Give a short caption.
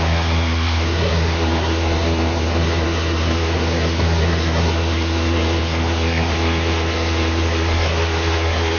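Cessna 172's piston engine and propeller heard from inside the cabin in flight: a loud, steady low drone with a hiss of air over it, unchanging throughout.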